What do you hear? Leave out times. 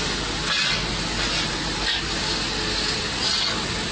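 Aluminium dross recovery machine running with a steady hum, its stirring paddle working hot dross in the steel pan and giving short, irregular scrapes and clinks.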